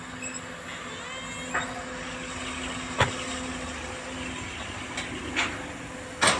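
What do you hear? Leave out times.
Case CX210B excavator's diesel engine running steadily while the bucket digs soil, with a few sharp knocks.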